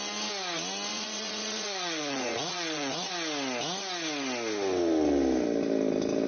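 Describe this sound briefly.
Ported Holzfforma G372XP two-stroke chainsaw running unloaded.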